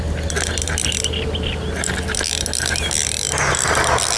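Fishing reel clicking and ratcheting in quick runs while a hooked fish is being played on a bent rod.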